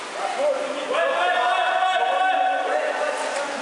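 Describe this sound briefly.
Water polo play: steady splashing from swimmers in the pool.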